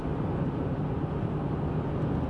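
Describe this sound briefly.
Steady road noise of a car driving on the highway, heard from inside the cabin.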